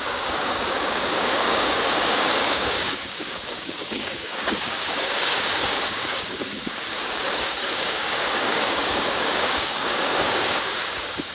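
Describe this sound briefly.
Hurricane-driven wind gusting through tree foliage.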